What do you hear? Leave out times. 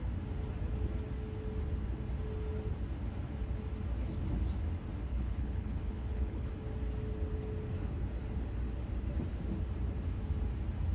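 Steady low rumble of an Amtrak Crescent passenger train running, heard from on board.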